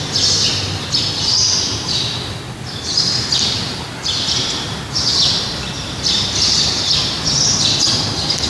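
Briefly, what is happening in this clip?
Small birds chirping, many short high calls following one another without a break.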